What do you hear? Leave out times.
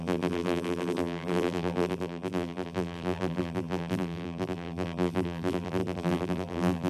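Fireworks grand finale: a rapid, unbroken barrage of aerial shell bursts with no pause between them.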